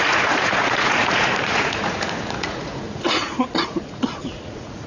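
Tennis crowd applause dying away after a point, followed by a few sharp coughs from spectators between about three and four and a half seconds in.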